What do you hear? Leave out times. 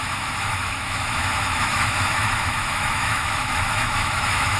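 Wind rushing over a helmet-mounted GoPro camera on a bicycle descending at speed, mixed with tyre noise on asphalt.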